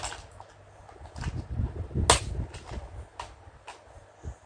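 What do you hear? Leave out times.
Clicks and knocks of a clear plastic compartment case of doll accessories and beads being picked up and handled.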